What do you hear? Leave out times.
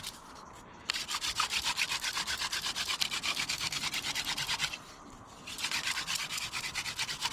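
Hand-drill friction fire set: a wooden spindle spun back and forth between the palms in a burnt-in fireboard notch, making a fast, dense wood-on-wood rubbing.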